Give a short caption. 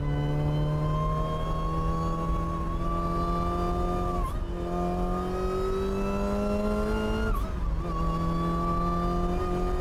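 Supercharged Mazda MX-5 Miata's four-cylinder engine being driven hard: the engine note climbs steadily under throttle and drops back several times as gears change.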